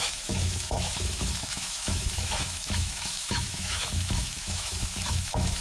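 Spatula stirring and scraping onions and spice paste around a non-stick kadai as they fry in oil, with a light sizzle and irregular taps of the spatula on the pan. The masala is being sautéed to cook off its raw smell.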